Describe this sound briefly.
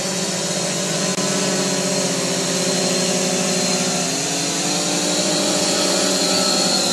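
Sky Hero Spyder 700 octocopter's eight electric motors and propellers, in coaxial X8 layout, buzzing in flight. The pitch of the drone bends up and down as the motors change speed.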